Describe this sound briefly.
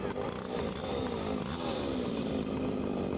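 Large yellow chainsaws cutting through a big log from both sides under load, the engine pitch wavering as they bog in the wood.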